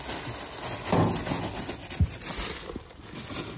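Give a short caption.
Plastic grocery bag rustling and crinkling as it is handled.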